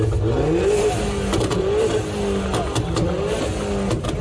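Car engine revving repeatedly, its pitch rising and falling, with several sharp cracks in pairs.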